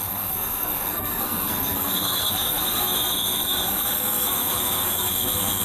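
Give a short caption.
72 kHz, 300 W ultrasonic bath running with a glass bottle of liquid in the water: a steady hum and hiss with high squealing tones.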